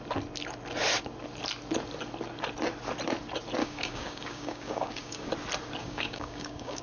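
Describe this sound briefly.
Close-miked chewing of chewy Chinese glass noodles and beef brisket in spicy sauce, with many short wet mouth clicks and smacks throughout.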